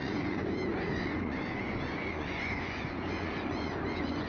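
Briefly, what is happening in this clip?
A flock of crows and gulls calling continuously, with caws and many short overlapping cries, over a steady low background noise.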